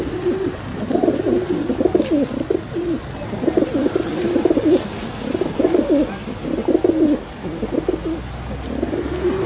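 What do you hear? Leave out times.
Pigeons cooing.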